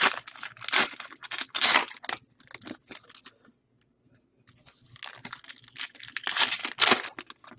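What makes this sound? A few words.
card pack wrapper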